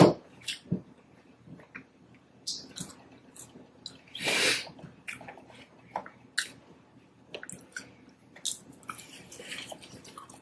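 Close-miked chewing of food, with soft mouth clicks and smacks, and one longer, louder noisy sound a little under four and a half seconds in.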